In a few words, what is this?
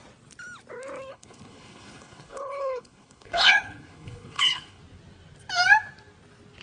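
kitten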